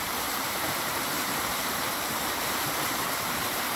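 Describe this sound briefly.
A creek swollen after two days of rain, fast muddy water rushing and churning over rock ledges in a steady wash of noise.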